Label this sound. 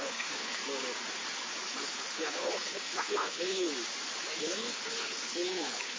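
ambient noise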